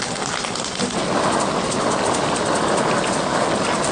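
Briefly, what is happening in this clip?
Pork offal sizzling and crackling on a grill, a steady hiss with scattered sharp pops and clicks.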